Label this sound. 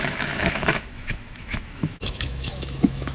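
gym chalk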